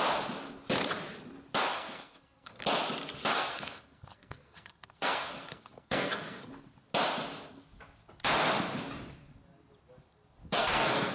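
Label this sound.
rifle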